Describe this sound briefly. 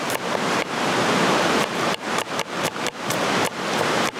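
Kitchen knife chopping garlic cloves on a wooden cutting board.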